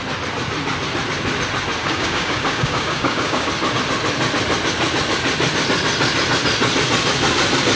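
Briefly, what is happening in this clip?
Steam locomotive approaching, its exhaust beating in a quick, even rhythm over a hiss of steam, growing steadily louder.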